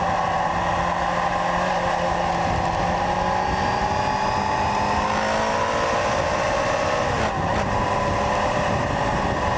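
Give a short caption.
Kawasaki Zephyr's air-cooled inline-four engine running under way. The engine note rises and falls as the bike rides through bends.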